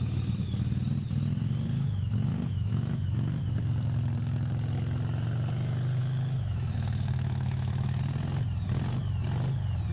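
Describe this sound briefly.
Twin-engine custom motorcycle with two V-twin engines running at idle, a steady loud engine note.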